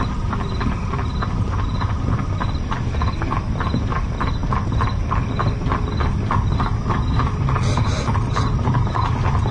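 Horse hooves clip-clopping at a steady walking pace, approaching and growing louder toward the end.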